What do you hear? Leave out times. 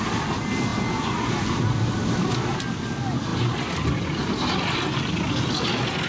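Children's caterpillar kiddie ride turning, its cars rolling past close by with a steady low rumble, and people's voices around it.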